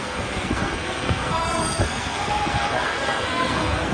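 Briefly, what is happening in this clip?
Ambient noise of a large indoor sports hall: a steady wash of room noise with indistinct distant voices.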